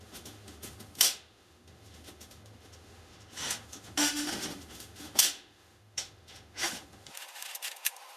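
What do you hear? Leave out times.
A hand pop-rivet tool setting rivets through a thin steel paint can gives several sharp snaps as the mandrels break, among smaller clicks and tinny clanks of the can being handled.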